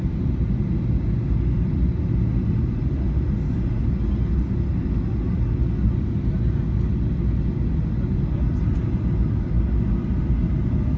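Steady low rumble of a jet airliner heard inside the cabin: engine and airflow drone. A single sharp click comes near the end.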